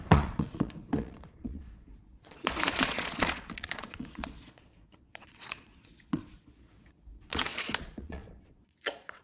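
Foil lid being peeled off a plastic Chobani yogurt cup: a tearing, crinkling stretch about two and a half seconds in, with knocks and crinkles as the cup and packaging are handled and set down.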